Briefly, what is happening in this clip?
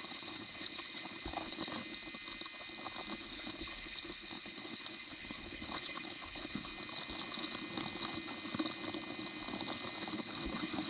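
Steady muffled underwater noise picked up by a GoPro in its waterproof housing, sunk in a crab pot on the seabed.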